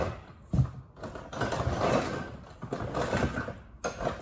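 Hands rummaging through a box of loose hand tools and packaging: irregular rustling and shuffling with a couple of sharp knocks about a second in.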